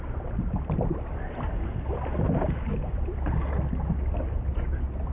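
Water slapping against an inflatable boat's hull and wind buffeting the microphone, under a steady low rumble, with scattered clicks and knocks as a fishing reel is wound against a fish. A sharp click comes about half a second in and the loudest knock a little before two and a half seconds in.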